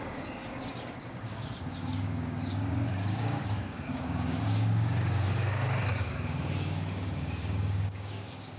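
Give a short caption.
A domestic cat meowing.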